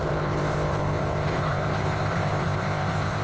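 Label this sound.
tractor engine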